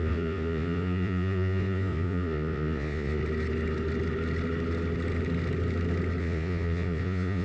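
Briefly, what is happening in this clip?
Simson Schwalbe KR51/2 scooter's single-cylinder two-stroke engine running under way, heard from on board.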